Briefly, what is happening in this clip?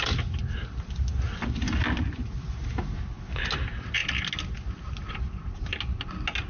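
Hand ratchet clicking in runs as bracket bolts are tightened by hand.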